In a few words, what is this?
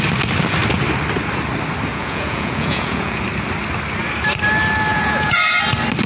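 fireworks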